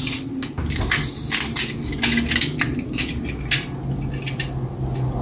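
Small die-cast metal toy cars being handled and knocked against each other: a string of light, sharp clicks and clinks, with a low steady hum underneath from about half a second in.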